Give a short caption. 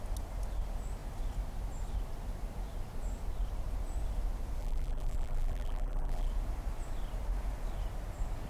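Wind rumbling on the microphone.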